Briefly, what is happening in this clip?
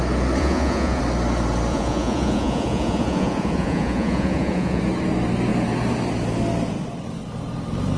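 JCB backhoe loader's diesel engine running under load as the machine pushes and levels soil and rock with its front bucket.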